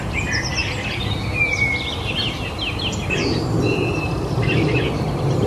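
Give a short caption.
Many small songbirds chirping and singing at once, their calls overlapping thickly over a steady background hiss.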